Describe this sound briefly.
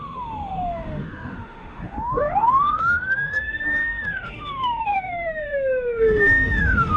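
Police siren in wail mode: a rise to a high pitch, a brief hold.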